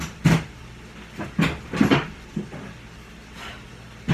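A string of sharp knocks and clunks from kitchen cupboards: doors and items on the shelves being handled as a jar of spaghetti sauce is fetched. There are about eight knocks at uneven intervals, the loudest about half a second in, around two seconds in and near the end.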